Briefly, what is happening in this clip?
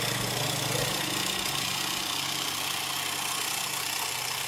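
An electric motor spinning a car alternator through a belt on a homemade generator rig.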